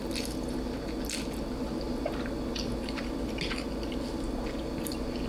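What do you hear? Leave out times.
Close-miked wet mouth sounds of a person eating spicy noodles: irregular smacks and clicks of chewing and licking, over a steady low hum.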